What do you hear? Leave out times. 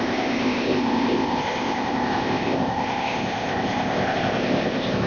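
ICE T electric high-speed train rolling past along the platform, its wheels and running gear making steady rail noise with a whine that falls slowly in pitch as the train slows to stop.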